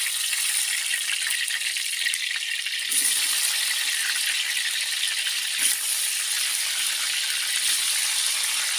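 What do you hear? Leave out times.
Tempe slices sizzling as they deep-fry in hot oil in a wok.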